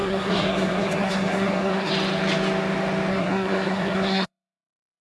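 Annealing furnace machinery running with a steady hum, a low tone with overtones, and a few short hisses. The sound cuts off about four seconds in.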